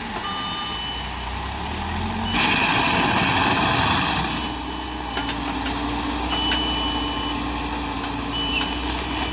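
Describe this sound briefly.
Caterpillar backhoe loader's diesel engine revving up and settling back as it works a gravel pile.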